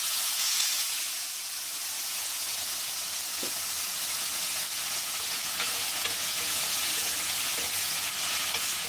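Water poured into a hot pan of oil-toasted vermicelli, hissing and sizzling as it boils up, with a spatula stirring through it. The hiss starts suddenly and then stays steady.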